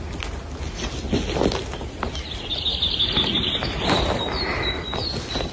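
Footsteps crunching on the dry forest floor of a pine wood, with a bird singing high, thin chirping notes from about halfway through.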